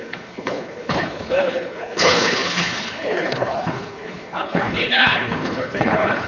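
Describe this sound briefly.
A basketball game in a gym: the ball bouncing on the court and thudding off hands, rim or floor in repeated irregular impacts, with players' indistinct voices and calls mixed in.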